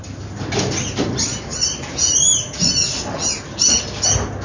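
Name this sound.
small animal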